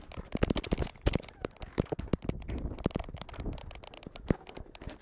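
Handling noise: a rapid, irregular run of sharp clicks, knocks and rustles as the recording phone is jostled and moved about.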